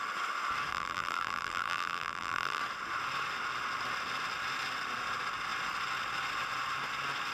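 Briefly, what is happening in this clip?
Go-kart engine running hard at racing speed, heard from on board the kart, its pitch rising and falling repeatedly as the kart slows for corners and accelerates out of them.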